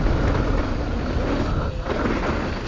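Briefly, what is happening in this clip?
Wind rushing over the microphone of a fast-ridden mountain bike, with its tyres rolling over a dirt trail and the frame and drivetrain of the Deviate Highlander trail bike rattling. The noise dips briefly several times along the way.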